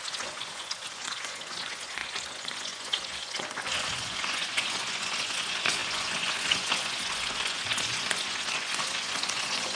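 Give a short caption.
Minced-meat kofta frying in hot ghee in a grill pan, with a steady crackling sizzle.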